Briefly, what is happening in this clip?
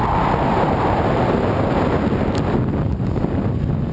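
Wind rushing over the microphone of a camera moving at speed along a paved path.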